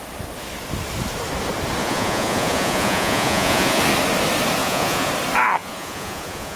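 Ocean surf washing up the beach: the rush of water swells over a few seconds and falls away sharply about five and a half seconds in, just after a brief sharp sound.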